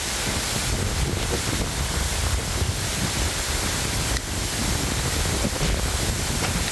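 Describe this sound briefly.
Loud, steady rushing noise with a heavy low rumble that rises and falls unevenly: wind buffeting the microphone.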